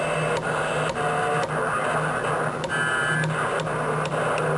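CB radio receiver hissing with static and snatches of distant signals, the sound changing with a click about every half second as the channel selector is turned from channel to channel.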